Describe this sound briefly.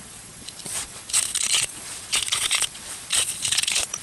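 Dry crinkling and crunching in short, irregular clusters of sharp rustles, with quieter gaps between them.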